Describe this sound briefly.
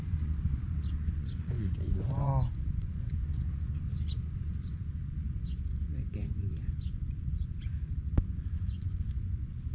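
Wind rumbling on the microphone, with scattered small clicks and cracks of grilled shrimp and clam shells being picked apart and peeled by hand.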